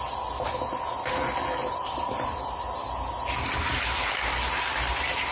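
Pot of water at a rolling boil, bubbling steadily. About three and a half seconds in, fresh butterbur stems and leaves are pushed into the boiling water, adding crackly rustling and sloshing.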